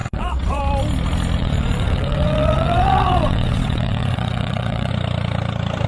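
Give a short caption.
Small electric gear motor of a homemade toy tractor running steadily as it drives through loose soil, towing a loaded trolley.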